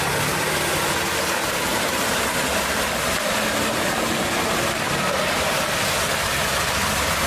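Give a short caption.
Water truck spraying: a steady rushing hiss of water jetting from the spray heads onto gravel, over the truck's Cummins ISC diesel running to drive the PTO water pump.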